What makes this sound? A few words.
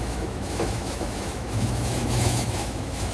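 plastic bag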